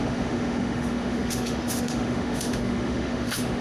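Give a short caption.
Eating sounds from someone picking at and chewing fried chicken: a scattering of short, sharp mouth and finger clicks and smacks, over a steady low hum.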